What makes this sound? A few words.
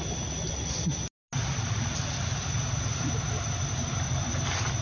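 whine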